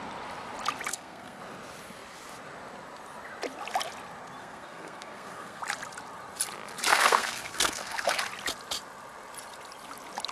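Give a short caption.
A hooked largemouth bass splashing at the surface of a pond.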